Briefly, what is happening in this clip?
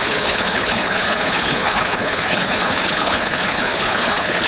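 Ropa Tiger 4 self-propelled sugar beet harvester at work: its diesel engine runs steadily while the unloading conveyor tips beets onto the heap with a dense, even noise.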